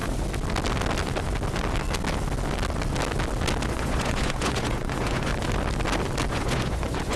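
Wind rushing over the microphone of a phone held at the open window of a moving vehicle: loud and steady, with constant buffeting and a deep rumble underneath.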